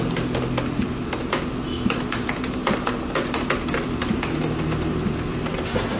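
Typing on a MacBook laptop keyboard: a quick run of key clicks that thins out after about four and a half seconds, over a faint steady low hum.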